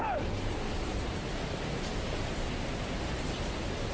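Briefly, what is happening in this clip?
Steady hiss of heavy rain falling.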